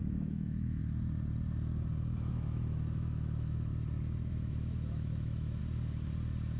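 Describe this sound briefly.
Suzuki GSX-R1000 K7 inline-four engine slowing down.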